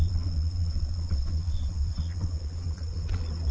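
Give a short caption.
Insects trilling steadily at a high pitch, with soft short chirps repeating irregularly, over a low rumble.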